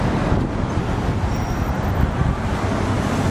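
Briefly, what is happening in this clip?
City street traffic running steadily.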